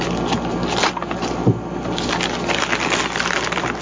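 Packaging rustling and crinkling as hands dig through a subscription box, a dense run of small crackles.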